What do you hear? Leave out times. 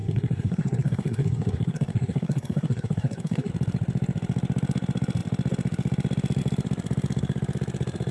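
Small motorcycle engine running as it rides along a rough dirt track, with a rattle of the ride over the bumps.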